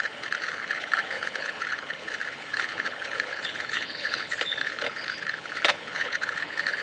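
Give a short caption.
Bicycle riding along: a steady rush with rapid small clicks, and short high chirps of birds here and there.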